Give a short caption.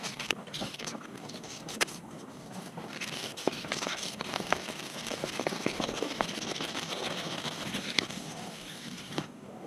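Sandpaper rubbed back and forth by hand along a steel knife blade clamped in a vise, a scratchy rasp in uneven strokes, with scattered clicks and knocks from handling.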